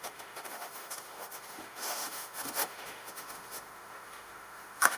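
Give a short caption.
Footsteps crunching on gravel and dry leaves, in a few irregular clusters.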